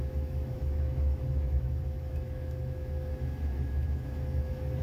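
Jackson 6700 track tamper running steadily: a low engine drone with a steady whine over it, heard from the operator's seat while the work head sweeps mud out of the cribs.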